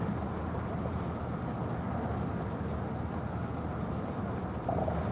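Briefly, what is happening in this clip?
Steady road and engine noise inside a vehicle's cabin while driving.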